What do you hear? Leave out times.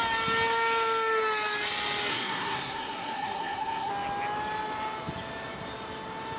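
Electric motor and propeller of a Zagi 400X flying wing whining in flight.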